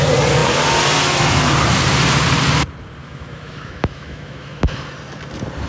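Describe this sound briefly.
Ford F-150 pickup engine revving hard with its wheels spinning in mud.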